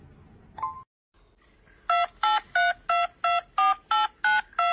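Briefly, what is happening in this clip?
Telephone keypad tones.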